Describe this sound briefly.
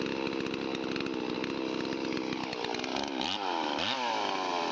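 A Farmertech/Huztl MS 440 clone-kit chainsaw, a large two-stroke, running at full throttle.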